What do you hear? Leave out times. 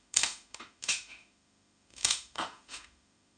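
Wooden rubber-band gun firing its bands one after another, each release a sharp snap, with small wooden targets clacking as they are hit and knocked over.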